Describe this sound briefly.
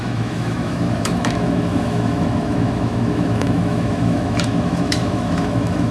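Steady low machine hum, with a few faint light clicks from the bench as metal tweezers are handled.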